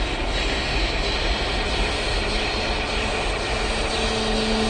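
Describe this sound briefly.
Jet airliner engines running, heard as a steady rush, likely the Boeing 737-700's CFM56-7B engines.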